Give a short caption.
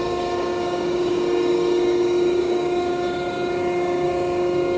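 Electric hydraulic power unit of a vertical cardboard baler running with a steady hum and whine of several tones.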